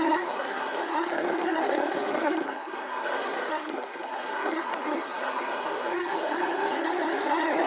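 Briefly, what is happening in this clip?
Small engine of an Arctic Cat mini bike running under way.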